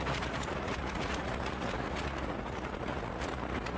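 Loud wind buffeting the microphone over the steady rumble of a passenger train running along the track, with irregular clicks and rattles throughout.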